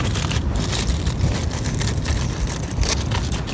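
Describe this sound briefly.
Aluminium foil crinkling and crumpling in irregular bursts as hands fold and crimp it shut into a cooking parcel.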